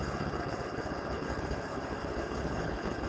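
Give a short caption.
Suzuki DL650 V-Strom's V-twin engine running at a steady cruise, heard from the motorcycle itself.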